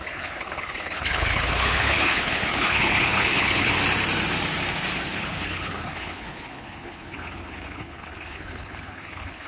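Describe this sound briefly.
Swaraj 735 FE tractor's three-cylinder diesel engine running as the tractor drives slowly along a dirt track.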